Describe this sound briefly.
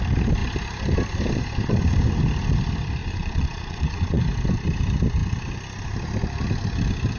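Farm tractor's diesel engine running as it tills a flooded rice paddy, a loud, uneven low rumble that rises and falls.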